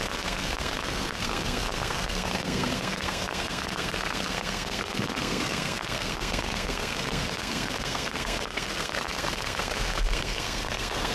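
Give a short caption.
Steady rain falling: a dense, even patter of drops.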